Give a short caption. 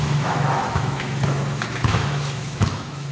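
A basketball bouncing on a court, a few scattered thuds, over a steady low hum.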